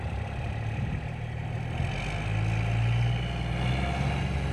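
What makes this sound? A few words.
truck engine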